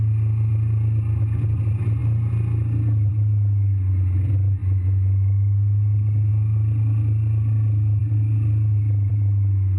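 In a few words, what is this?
motorcycle engine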